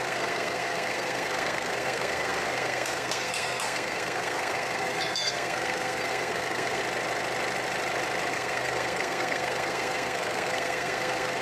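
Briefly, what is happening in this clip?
Small stationary diesel engine running steadily at idle with an even knock, its fuel just replaced to get rid of suspected water.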